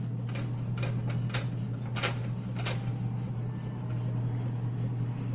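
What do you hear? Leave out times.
A steady low hum.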